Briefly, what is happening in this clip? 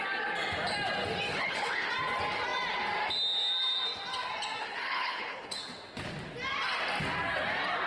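Players and spectators calling out in an echoing gymnasium.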